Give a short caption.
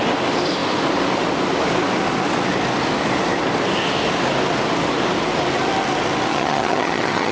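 Several go-kart engines running on an indoor track, a loud, steady, dense mechanical noise echoing in the hall.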